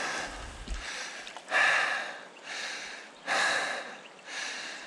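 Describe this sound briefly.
A man breathing hard from exertion.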